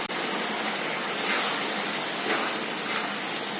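Onion, garlic and chilli paste frying in oil in a steel kadai: a steady sizzling hiss, with a few brief scrapes of the spatula against the pan.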